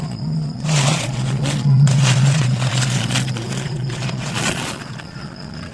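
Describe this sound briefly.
Plastic sack crinkling and rustling in bursts as wet rough black opal stones are handled in it, over a steady low hum.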